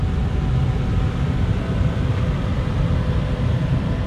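A Toyota Vios sedan's engine running steadily as the car creeps forward slowly through a tight turn.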